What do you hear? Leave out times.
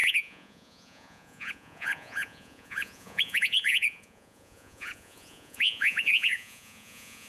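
Red-whiskered bulbul singing.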